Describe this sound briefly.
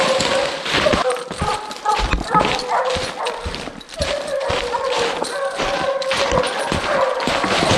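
Bear hounds baying in long, drawn-out bawls that go on and on as they hold a bear, with short knocks and crunches of footsteps mixed in.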